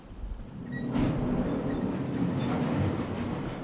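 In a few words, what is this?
thump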